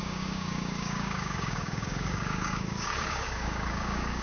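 An engine idling with a steady low rumble, and one brief click about three seconds in.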